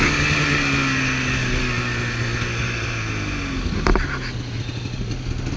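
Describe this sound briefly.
Snowmobile engine running under throttle.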